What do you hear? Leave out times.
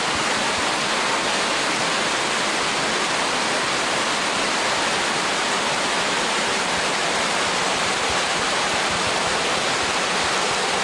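Creek water rushing over rocks and low rocky ledges in small rapids: a steady, unbroken rush of white water.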